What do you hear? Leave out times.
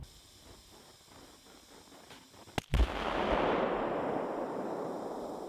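Oxy-acetylene-filled weather balloon detonating.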